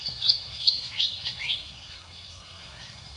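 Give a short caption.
Outdoor ambience: a steady, finely pulsing high insect buzz runs throughout, over a low rumble.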